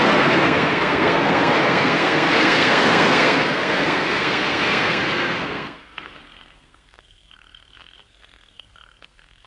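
A loud, steady rushing noise, like heavy rain or surf, that drops away about five and a half seconds in, leaving faint frogs croaking in short repeated calls.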